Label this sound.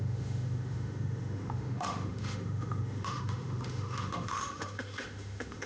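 baby monkey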